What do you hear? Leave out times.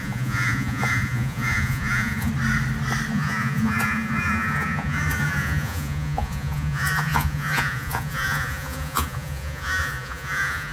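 A dog gnawing a raw lamb shin bone.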